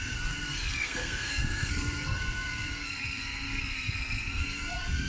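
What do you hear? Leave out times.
Daiwa electric fishing reel winding in line under a heavy load, its motor whining steadily and dipping in pitch now and then as the fish on the bottom pulls against it. Bursts of low rumbling noise come and go under the whine.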